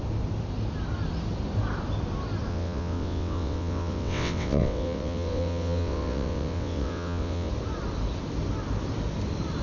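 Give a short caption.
Outdoor garden ambience.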